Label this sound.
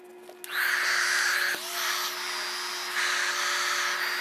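hair dryer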